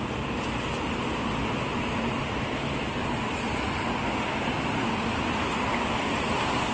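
Steady road traffic on a busy city street: an even rush of passing cars, with no single vehicle standing out.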